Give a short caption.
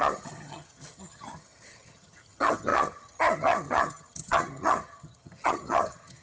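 Dogs barking in quick runs of short, sharp barks with brief pauses between the runs, the play barking of a group of dogs roughhousing.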